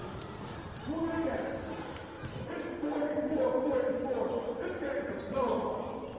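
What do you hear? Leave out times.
Basketball game sound in a large, echoing gym: spectators' and players' voices, with a basketball being dribbled.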